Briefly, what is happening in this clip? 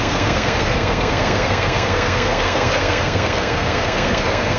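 Heavy rain on a moving car, heard from inside the cabin: a loud, steady hiss of rain over the low rumble of the road.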